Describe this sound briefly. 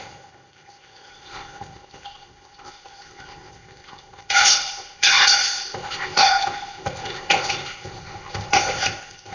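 Metal spoon stirring fried paneer and vegetables into thick gravy in a stainless steel kadai, scraping and clinking irregularly against the pan.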